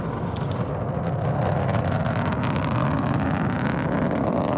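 Soyuz-2.1a rocket's core stage and four strap-on boosters firing during the climb just after liftoff: a steady rumble with crackle that slowly grows louder.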